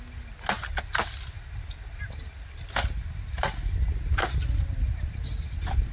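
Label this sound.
jab planter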